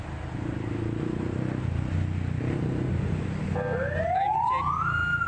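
Steady road-traffic rumble of passing vehicles, then about four seconds in a siren starts, gliding up in a wail and then slowly falling.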